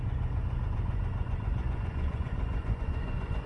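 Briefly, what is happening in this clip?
Heavy diesel truck engine idling steadily.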